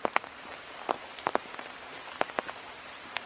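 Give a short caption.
Steady rain falling.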